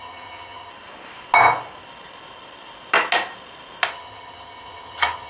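A metal spoon clinking against a glass mug six times, each clink ringing briefly, the first the loudest, as thick whipped coffee foam is spooned into the mug.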